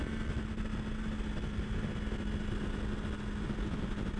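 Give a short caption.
BMW S1000XR's inline-four engine running at a steady highway cruise, holding one constant pitch, under heavy wind and road noise on the microphone.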